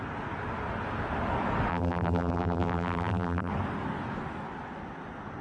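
A car driving past on the road, its sound swelling to the loudest about two seconds in and then fading away.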